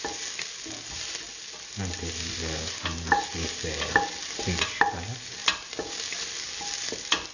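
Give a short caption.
Chopped onion sizzling in hot oil in a metal pan while being sautéed, with a steady hiss and frequent sharp clicks and scrapes of the spatula against the pan.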